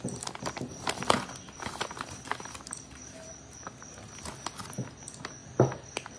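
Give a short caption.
Crinkly chip bag being handled and potato chips being eaten.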